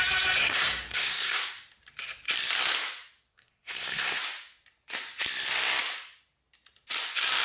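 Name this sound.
ratchet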